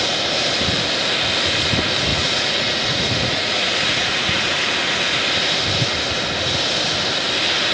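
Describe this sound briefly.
JetCat PHT3-3 model turboshaft turbine of a large radio-controlled AW139 helicopter running steadily with its five-blade main rotor and four-blade tail rotor turning, a high turbine whine over the rotor noise.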